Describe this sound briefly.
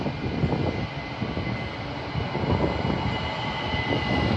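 ÖBB electric multiple unit running along a station platform: a steady rumble of wheels on rails with a thin, steady high whine over it.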